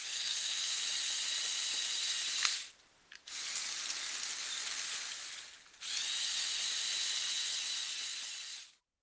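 Lego Power Functions motors and gear train of a tracked chassis whirring as it drives, with gear clatter in the whirr. There is a sharp click about two and a half seconds in, then the whirr drops off briefly. It dips again about five and a half seconds in and stops near the end.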